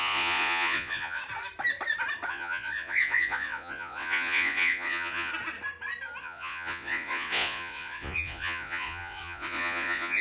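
Cockatoo chick begging to be hand-fed: a harsh screech at first, then rapid, wavering repeated calls.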